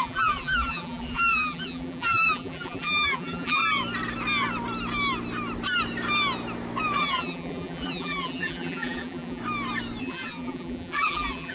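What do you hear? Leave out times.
A flock of birds calling over one another.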